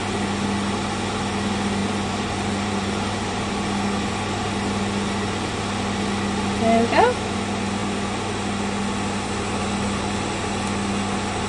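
Steady hiss of a small handheld gas torch flame heating a crucible of silver, over the constant hum of a small benchtop fume extractor fan. A brief vocal sound comes about six and a half seconds in and again near the end.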